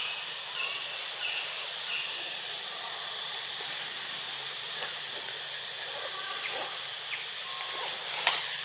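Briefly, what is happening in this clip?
Tropical forest ambience: steady insect buzzing.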